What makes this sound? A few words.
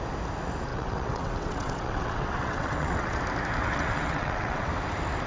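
ambient noise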